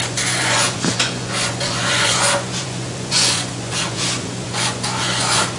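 Felt-tip marker being written on paper: a series of short, faint scratchy strokes as a word is written out, over a faint steady low hum.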